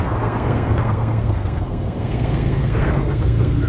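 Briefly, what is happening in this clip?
Motorcycle engine running under way as the bike picks up speed, with wind noise buffeting the microphone.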